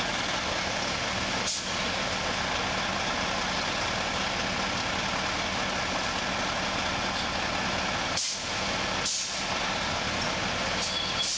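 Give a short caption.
Heavy diesel engines of a dump truck and a wheel loader running steadily as the truck creeps forward with its bed raised, unloading clay.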